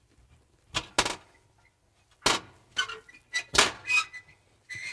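A series of sharp metal clicks and knocks as the slip-on wire connectors are worked off the terminals of an electric oven bake element and the element is handled against the oven's back wall.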